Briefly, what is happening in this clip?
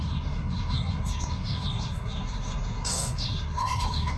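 Small birds chirping and twittering, many short high calls overlapping throughout, over a steady low hum.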